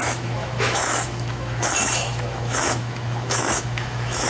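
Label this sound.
noodle slurping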